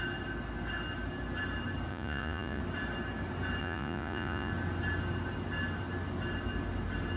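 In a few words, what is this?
train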